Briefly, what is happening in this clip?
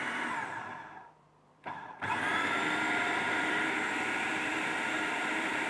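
Electric food processor grinding blanched almonds and hazelnuts to a fine meal, its motor running with a steady whine.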